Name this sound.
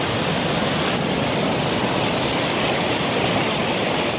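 river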